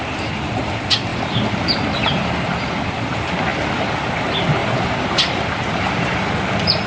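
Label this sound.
bird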